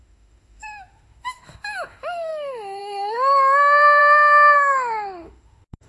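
Cat yowling: a few short cries, then one long wail that swoops down and climbs back up, loudest in its second half and stopping about a second before the end.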